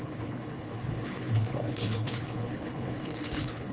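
Small plastic Lego pieces clicking and clattering against each other and the tabletop as a hand sorts through them, in two spells of quick clicks, one about a second in and one near the end.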